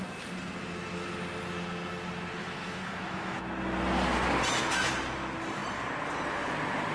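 Road traffic: a box lorry passes close by and drives off, and another vehicle swells past about four seconds in.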